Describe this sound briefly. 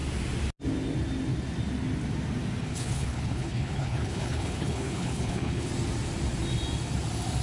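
Diesel engines of large sleeper coach buses rumbling as they pull past at close range through motorbike traffic.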